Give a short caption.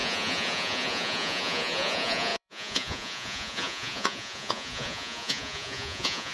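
Melinjo skins deep-frying in hot oil in a wok, a dense steady sizzle.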